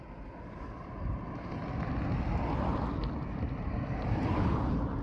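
Wind rushing over the microphone with the road and engine noise of a moving vehicle, growing louder about a second in.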